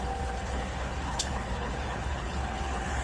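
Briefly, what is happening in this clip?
Diesel-electric locomotives rolling slowly past at close range: a deep steady engine rumble with a steady whine over it, and three sharp ticks spread through it.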